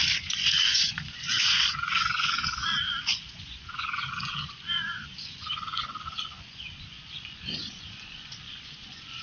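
Frogs croaking in a flooded, weedy wetland: several short, faint, rattling calls between about two and seven seconds in, after some light crackling in the first two seconds.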